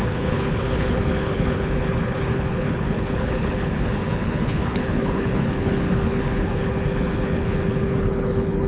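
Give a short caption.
Steady low rumble with a constant machine drone, like an engine running at a steady speed.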